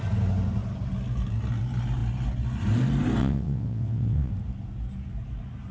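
Pickup truck engine running with a loud, low exhaust note, revved once about two and a half seconds in. The engine sound drops away quickly a little over a second later.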